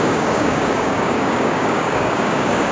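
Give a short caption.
Ocean surf on a sandy beach.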